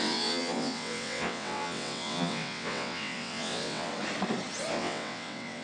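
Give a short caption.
Radio-controlled monster trucks racing, their motors whining, mixed with onlookers' voices.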